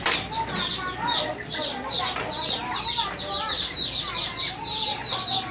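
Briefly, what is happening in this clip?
Chickens.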